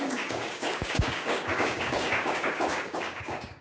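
Audience applauding in a hall, a dense patter of many hands that dies away at the very end. About a second in there is a loud low thump, the loudest sound here.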